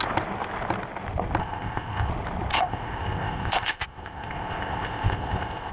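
REI Co-op 2.1 hardtail mountain bike rolling over a rough dirt singletrack: a steady rumble of tyres on dirt with sharp knocks and rattles over bumps, the loudest about two and a half seconds in and a quick cluster around three and a half seconds in.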